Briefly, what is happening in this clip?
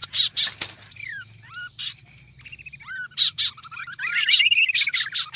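Kaso-kaso birds (chestnut-capped babblers) calling noisily: repeated rapid rattling trills traded with rising-and-falling whistled notes, the busy chatter used as a lure recording for trapping these birds.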